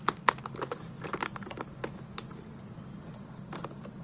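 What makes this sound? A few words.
coffee bag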